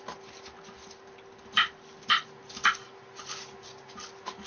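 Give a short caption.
Kitchen knife chopping bok choy on a wooden cutting board: irregular sharp knocks.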